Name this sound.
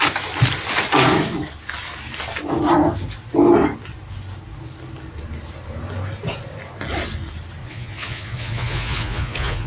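nylon jacket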